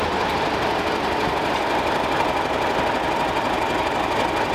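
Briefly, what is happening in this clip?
Class 31 diesel-electric locomotive passing close by and moving away, its English Electric V12 diesel engine running steadily.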